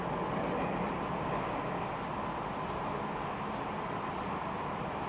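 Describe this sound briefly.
Tokyo Metro 10000 series subway train running at steady speed, heard from inside the car: an even rumble of wheels on rail.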